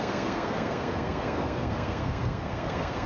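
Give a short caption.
Ocean surf washing onto the beach in a steady rush, with wind blowing on the microphone.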